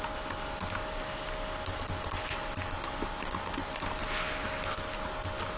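Computer keyboard being typed on as a password is entered: an irregular run of separate key clicks, thickest a couple of seconds in.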